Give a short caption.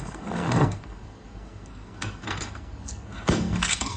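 Slime and its fillings being squeezed out of piping bags and balloons and handled. The sound comes as several bursts of crackly, scraping handling noise with sharp clicks, with quieter gaps between them.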